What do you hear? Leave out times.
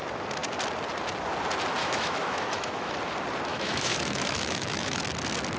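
Wind rushing and buffeting on the microphone of a moving car, over the steady noise of the car driving.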